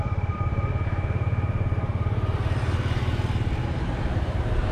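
Motorbike engine running steadily while riding, a rapid low pulsing, with a hiss that grows louder about two and a half seconds in.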